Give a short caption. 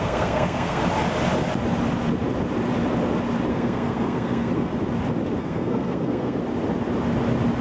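Boat engine running steadily under wind buffeting the microphone and the wash of choppy sea.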